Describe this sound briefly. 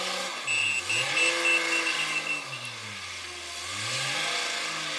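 Komatsu WA350 wheel loader's diesel engine revving up and down through its sand-loading cycles.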